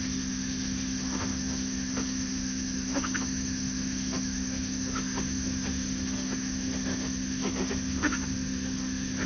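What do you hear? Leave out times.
Backyard chickens and ducks clucking and dabbling at a tub of water, many short sounds scattered throughout over the steady rush of water pouring from a garden hose onto gravel, with a steady low hum underneath.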